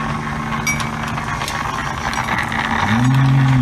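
CM Model E half-ton electric chain hoist with a 1/4 hp three-phase motor running, raising its hook. Its motor and gearing hum steadily and the load chain clinks a few times. About three seconds in, a louder, lower hum starts.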